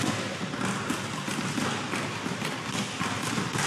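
Basketballs bouncing on a hardwood gym floor, many short thumps at irregular times from several balls, over steady background noise.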